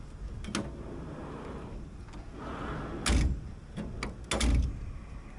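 XTM slide-out storage drawer in a ute canopy being worked by its handle: a latch click, a sliding run, then a loud thud, a couple of small clicks and a second loud thud as it slides and hits its stop.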